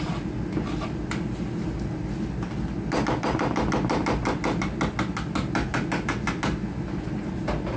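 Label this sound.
whisk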